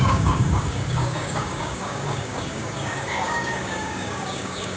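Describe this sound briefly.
Bird calls in the background.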